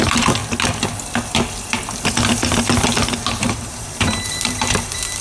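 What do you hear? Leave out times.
Popcorn kernels popping in butter and oil in a pot under a glass lid: a dense, rapid stream of sharp pops, with a steady low hum underneath.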